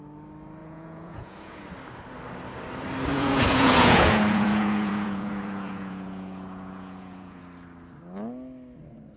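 Nissan 370Z's 3.7-litre V6 driving past: the engine note grows louder, drops in pitch as the car goes by about three and a half seconds in, and fades away. A brief rise and fall in engine pitch follows about eight seconds in.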